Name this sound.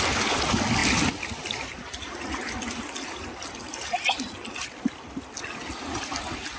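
water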